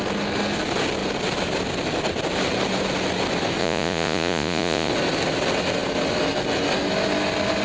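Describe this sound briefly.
Racing car at full speed heard from a bonnet-mounted onboard camera: heavy wind noise over the microphone with the engine note underneath.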